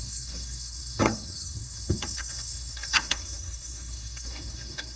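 Scattered clicks and knocks of the instrument cluster being handled and fitted back into the 1965 Corvair's dashboard, the strongest about a second in and two seconds in, with a quick run of clicks around three seconds. Under them run a steady low hum and a steady high-pitched drone.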